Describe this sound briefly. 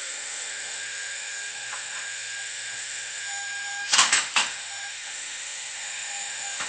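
Small electric motor of a remote-controlled reset target running with a steady whine as it raises its four silhouette plates.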